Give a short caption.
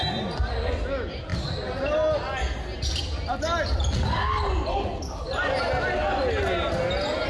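Indoor volleyball rally sounds in an echoing gym: the ball being struck and thudding, with players' and spectators' voices shouting and calling throughout.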